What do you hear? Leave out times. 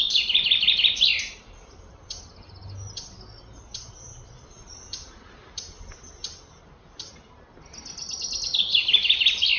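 Songbird singing outdoors.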